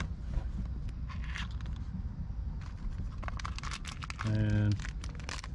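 Papers rustling and crinkling with light clicks and knocks as hands dig through a tote of personal papers and used lottery tickets, with a short voiced sound about four and a half seconds in.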